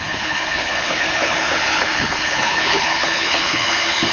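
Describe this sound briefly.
Small narrow-gauge diesel locomotives running along the track with a steady engine drone.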